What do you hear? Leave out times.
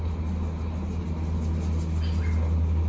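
Steady low rumble, with a few faint rattles of a seasoning shaker being shaken.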